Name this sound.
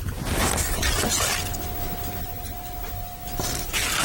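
relay test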